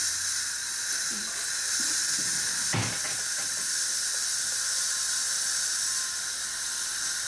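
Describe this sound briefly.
Low-speed dental implant handpiece drilling in the jaw, with a surgical suction hissing steadily.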